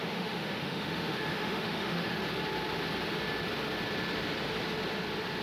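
Combined rice mill machinery running: a steady mechanical din of electric motors, blowers and cleaning machines, with a few faint, steady whining tones over it.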